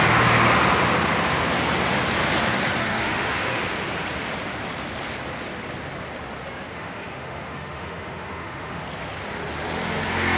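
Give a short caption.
Motor vehicles wading through a deeply flooded road: a steady rush and splash of floodwater over running engines.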